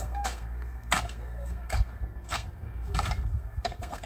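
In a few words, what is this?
knocks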